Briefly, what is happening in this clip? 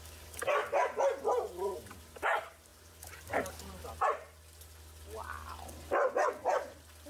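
Husky vocalizing in quick runs of short barks and yips.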